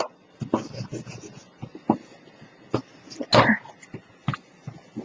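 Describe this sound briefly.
Paper-covered card strips being handled, folded and pressed down on a cutting mat: scattered light taps and rustles.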